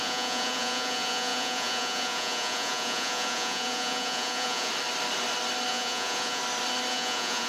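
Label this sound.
blender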